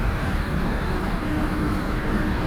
Shimen, New Taipei City - The sound of wind turbines fan